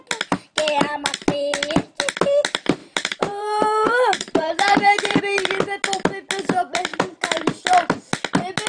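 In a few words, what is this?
pencil tapping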